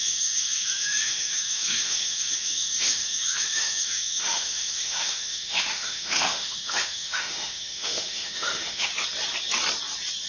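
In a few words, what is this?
insects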